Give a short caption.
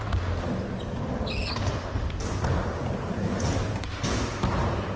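Skateboard riding back and forth on an indoor halfpipe ramp: a steady rumble of the wheels rolling on the ramp, with repeated thuds and clacks of the board, echoing in a large hall.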